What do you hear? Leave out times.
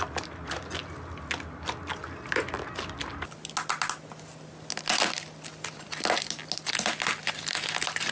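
Foam-bead slime (floam) being pressed and squeezed by hand.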